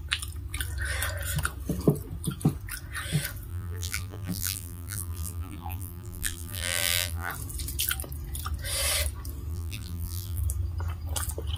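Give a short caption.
Close-miked chewing and wet mouth sounds of a person eating rice and dal by hand, with many short smacking clicks, over a steady low hum.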